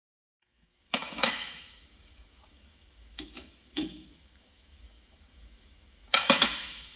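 Sharp metal clanks and clicks from a lathe's three-jaw chuck and chuck key being handled as the workpiece is set and tightened, in three short groups: about a second in, around three and a half seconds in, and near the end, over a faint low shop hum.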